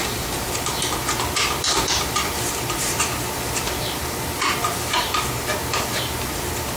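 Scattered light clicks and taps, irregularly spaced, from wooden boards and a glue spreader being handled while glue is spread on the board faces for a glue-up.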